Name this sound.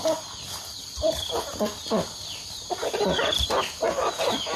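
chicken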